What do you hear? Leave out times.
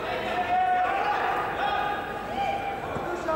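Raised voices calling out across a sports hall during a judo bout, heard faintly and on and off throughout.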